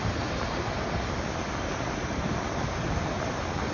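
Steady rumble and hiss from a stationary GO Transit commuter train standing at the platform, with no distinct knocks or changes.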